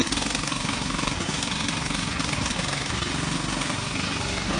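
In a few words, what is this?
lawnmower engine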